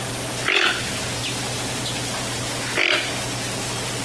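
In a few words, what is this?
toucan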